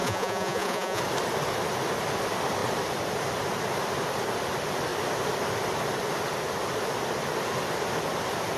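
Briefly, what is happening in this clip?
Whitewater rapids below a weir rushing steadily.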